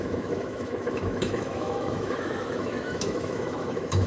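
Rigatoni boiling in a pan of salted water while a spoon stirs it, with three sharp clicks of the spoon against the pan.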